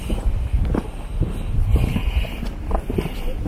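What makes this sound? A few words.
footsteps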